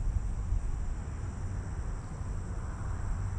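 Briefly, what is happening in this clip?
Insects trilling steadily and high-pitched in the summer grass, over a low steady rumble.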